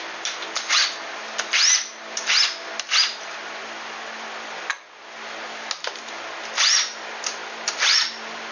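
Cordless drill/driver with a socket spinning out the valve cover bolts on a KTM RFS four-stroke engine's cylinder head: about half a dozen short bursts in two groups, each starting with a rising whine, with light clicks of the bolts and tool between them.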